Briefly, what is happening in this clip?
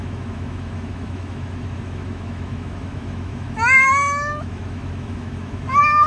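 Adult domestic cat shut in a travel carrier howling: four drawn-out meows, each rising in pitch, the first two far apart and the last two close together. The cries of a cat unhappy at being caged.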